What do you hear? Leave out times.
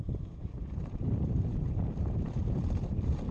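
Wind buffeting the microphone of a camera on a moving mountain bike on a dirt road.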